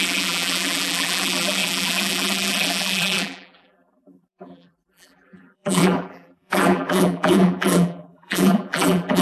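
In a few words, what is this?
woodworking tools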